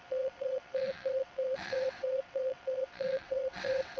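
Simulated patient monitor's pulse-oximeter beep, a short single-pitched tone repeating about three times a second and keeping time with a heart rate of 185: a very fast pulse (tachycardia) in a dehydrated child. A soft hiss comes and goes in between.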